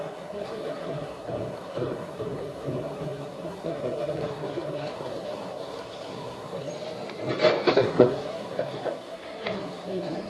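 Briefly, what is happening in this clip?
Volvo refuse lorry with a Farid rear-loader body working at the kerb.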